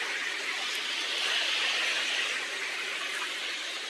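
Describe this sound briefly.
Steady rush of water flowing through a culvert drain, swelling louder several times, with a couple of sharp clicks.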